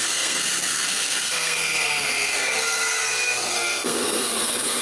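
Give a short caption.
Angle grinder cutting through the steel rear body and frame of a car in several stretches, its pitch sagging and rising under load.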